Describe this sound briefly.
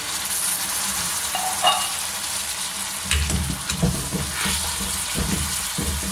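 Blended tomato puree sizzling in hot oil with fried mutton in a metal karahi, stirred with a wooden spatula that knocks and scrapes against the pan.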